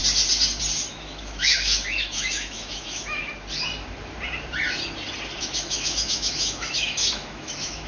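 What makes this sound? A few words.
parrot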